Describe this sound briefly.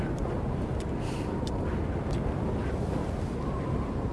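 Steady low rumble inside a car in a snowstorm.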